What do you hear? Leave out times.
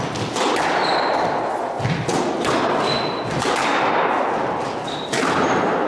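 A squash rally.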